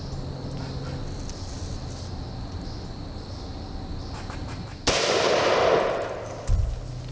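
A single muzzleloader shot from a New England Firearms single-shot 20-gauge converted to fire as a muzzleloader: one sharp report about four and a half seconds in, dying away over about a second and a half. A short dull low thump follows about a second and a half later.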